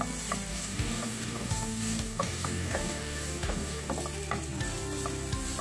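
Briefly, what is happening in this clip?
Sliced onions, curry leaves and coriander leaves sizzling in oil in a non-stick frying pan while a spatula stirs them, scraping and tapping against the pan; the onions are being sautéed until soft.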